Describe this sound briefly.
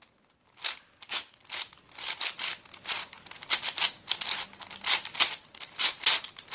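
A YJ 5x5 speed cube being scrambled by hand: its plastic layers are turned over and over, giving a quick, irregular run of clicks and clacks.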